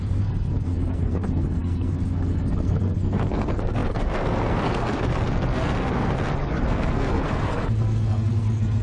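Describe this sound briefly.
Fiat 850 Spyder's small rear-mounted four-cylinder engine working hard on an autocross run, heard from the open cockpit with wind noise on the microphone. The engine note holds steady.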